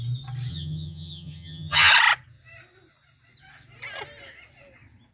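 Parrots calling: light chirps and trills, then one very loud, harsh squawk lasting about half a second midway through, followed by softer chirps. A low steady hum sits under the first half.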